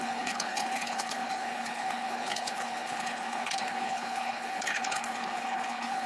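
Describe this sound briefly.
Clicks, rattles and a few short squeaks of a sheet-metal refrigerator cover panel being handled and worked back into place.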